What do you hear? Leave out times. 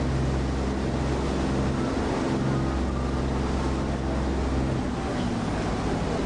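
Tour boat's engine running steadily with a low, even drone, under wind and water noise.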